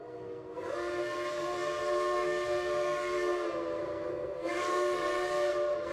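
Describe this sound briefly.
Whistles of several Shay geared steam locomotives blowing together in about five long blasts, the later ones the longest, with several pitches sounding at once.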